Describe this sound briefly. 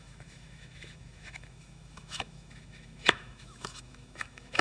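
Radiant Rider-Waite tarot cards being dealt and laid down on a woven rag-rug cloth: a scattering of soft taps and card flicks.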